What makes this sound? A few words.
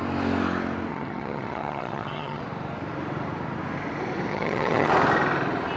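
vehicle horn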